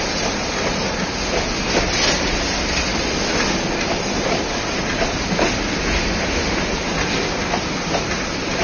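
Empty freight boxcars rolling past close by: a steady rumble of steel wheels on the rails, with irregular clicks and knocks from the wheels and trucks.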